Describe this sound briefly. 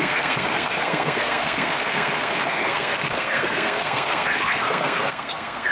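River water running over rocks.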